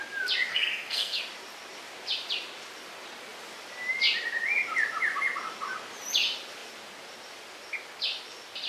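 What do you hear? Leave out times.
Birds chirping and singing.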